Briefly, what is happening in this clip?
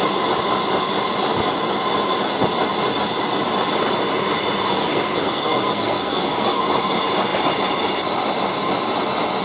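Steady rushing hiss of Coleman pressurized white-gas single-burner stoves: the 500 burning, and the 502 just lit and still preheating its generator so the fuel turns to vapour.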